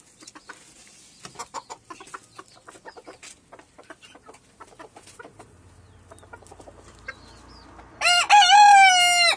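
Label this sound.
rooster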